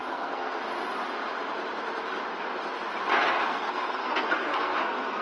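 Excavators working a dirt dig: steady machinery noise, with a loud run of metallic clanking and scraping from about three to four and a half seconds in.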